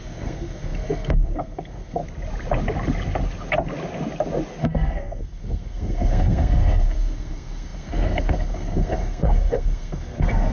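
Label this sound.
kayak paddle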